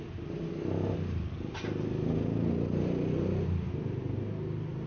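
A motor vehicle engine running close by, growing louder over the first couple of seconds and fading toward the end, with a single sharp click about two seconds in.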